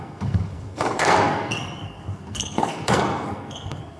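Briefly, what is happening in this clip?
Squash rally on a glass court.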